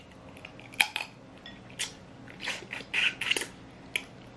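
Close-up eating sounds of a snow crab leg: biting, sucking and cracking at the shell in a string of short, irregular bursts.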